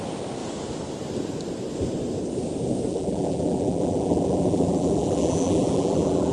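Ocean surf breaking and washing up a sandy beach: a steady rushing that grows slightly louder about three seconds in.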